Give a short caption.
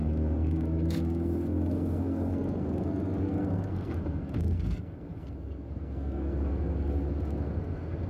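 Car engine and road noise heard from inside the cabin while driving, the engine note rising as the car speeds up.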